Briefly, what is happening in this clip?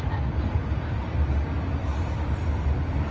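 Interior running noise of an MTR M-Train electric multiple unit under way: a loud, steady low rumble of wheels on rail with a hiss of air and track noise over it.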